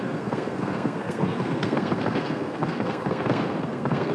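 Fireworks display: a continuous run of crackling pops and bangs.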